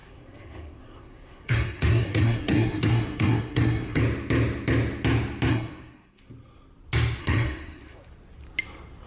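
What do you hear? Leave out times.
Club hammer striking a small cold chisel, chopping out soft lightweight masonry blocks.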